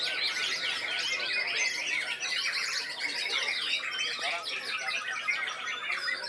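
White-rumped shamas (murai batu) singing: a dense, unbroken tangle of rapid, sharp whistled phrases from several caged birds at once.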